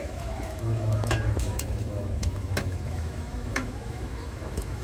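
Metal ladle clinking against a steel pot and bowl while boiled potatoes are scooped out: a handful of short, sharp clinks at irregular intervals.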